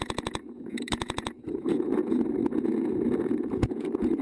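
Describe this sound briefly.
Paintball marker firing rapid strings of shots, a fast even rattle of pops, heard up close in several bursts.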